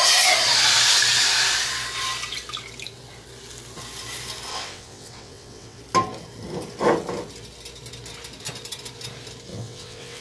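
Hot non-stick frying pan hissing as it is cooled in a bowl of cold water between batches of baghrir, a loud sizzle that fades over about two seconds. A few sharp knocks of the pan against metal follow about six and seven seconds in.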